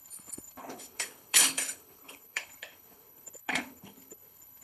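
Metal clinks and knocks of an aluminium pressure cooker and its lid being handled as the lid is closed on the cooker, about ten separate strikes with the loudest cluster about one and a half seconds in and a last knock near four seconds.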